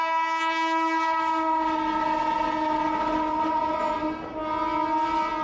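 Indian Railways train horn sounding one long, unbroken blast as a passenger train rolls into the platform, over the rumble and clatter of its wheels on the rails.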